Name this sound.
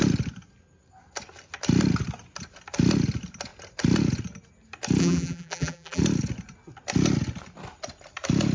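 brush cutter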